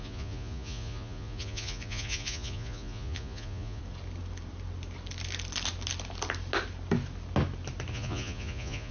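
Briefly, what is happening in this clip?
Plastic soy sauce bottle being handled and poured into a ceramic dish on a wooden table.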